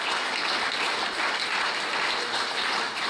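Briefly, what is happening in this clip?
Audience applauding: many hands clapping in a steady, unbroken patter.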